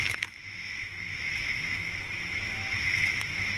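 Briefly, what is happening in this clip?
Racing jet ski running hard across choppy water, its engine and jet pump whining high and steady with spray and wind noise.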